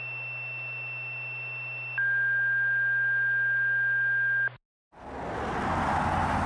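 Two-tone sequential radio paging tones, the kind that alert a fire company to a call: a high steady tone for about two and a half seconds, then a lower, louder steady tone for about two and a half seconds, over a low radio hum. Street traffic noise then fades in for the last two seconds.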